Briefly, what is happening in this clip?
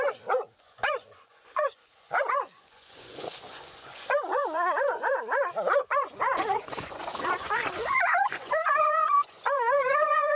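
Several laika hunting dogs barking rapidly and almost without pause, baying at a badger they hold at bay.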